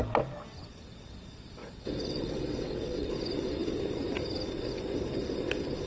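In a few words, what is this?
cricket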